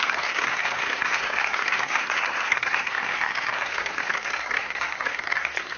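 A studio audience applauding steadily, a dense patter of many hands clapping that fades out just before the end.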